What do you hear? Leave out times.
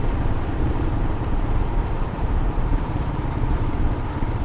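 Motorcycle being ridden at a steady speed: the engine runs evenly under a steady rush of wind and road noise.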